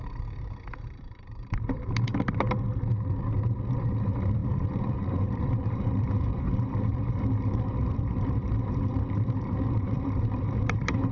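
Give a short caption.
Steady low rumble and hum of a bicycle ride as heard by a handlebar-mounted GoPro, with tyre and frame vibration carried through the mount. A few sharp clicks stand out, the way bumps over paving joints sound.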